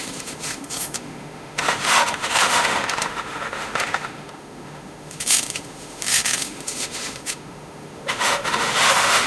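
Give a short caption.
Bursts of crinkling and crackling as a paper wrapper of dry noodles is handled and the strands are dropped into a steel pot.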